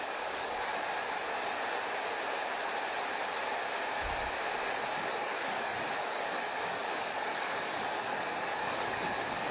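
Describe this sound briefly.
Steady rushing storm noise of heavy rain and wind.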